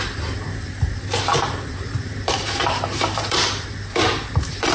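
Light clicks and taps at irregular intervals, about a dozen in all, from hands handling fruit and kitchenware on a worktop.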